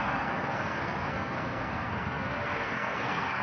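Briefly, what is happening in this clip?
Highway traffic passing close by.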